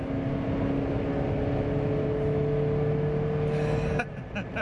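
Honda Integra DC1 heard from inside the cabin while driving: engine and road noise, the engine tone rising slowly in pitch as the car accelerates. About four seconds in, the engine note drops away suddenly.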